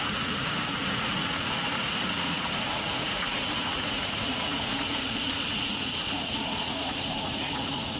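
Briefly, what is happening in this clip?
Steady rushing noise with a faint, even high tone running through it, holding level without any rhythm.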